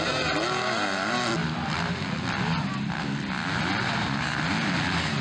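Several motocross bike engines revving hard on track, their pitch swooping up and down as the riders open and close the throttle.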